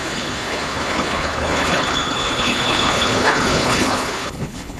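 Night city traffic noise: a steady rush of passing vehicles that swells and falls away about four and a half seconds in, with a short high tone like a horn about two seconds in.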